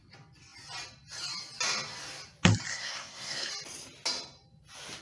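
Round metal tubing sliding and rubbing through a manual tube bender's die as it is loaded, in faint scrapes with a sharp click about halfway through.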